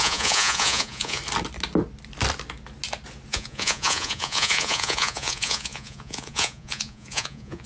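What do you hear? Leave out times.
Foil trading-card pack wrapper being torn open and crinkled by hand.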